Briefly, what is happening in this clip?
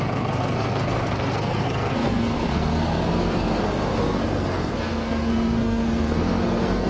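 Tractor engine running steadily as it tows a boat on its trailer.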